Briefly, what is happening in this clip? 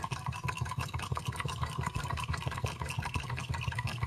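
A pair of Roland Reichelt Adler model Stirling engines running together, their walking-beam mechanisms and flywheels making a fast, even clatter of clicks over a low hum.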